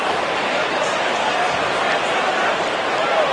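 Steady murmur of a ballpark crowd, many distant voices blending into a constant hum.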